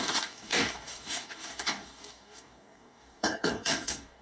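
Knocks and clinks against a glass mixing bowl: one sharp knock about a second in, then a quick cluster of taps with a short glassy ring about three and a half seconds in, as an egg is rapped on the bowl to crack it.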